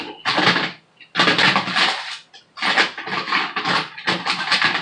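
Fingers pressing and rubbing on a laptop's flat ribbon cable and its connector on the motherboard: a run of short scratchy rustles, about seven of them with short silent gaps between.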